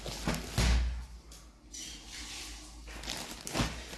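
Handling sounds: a few knocks and low thumps with some rustling as plastic-wrapped bedsheet packets are moved about.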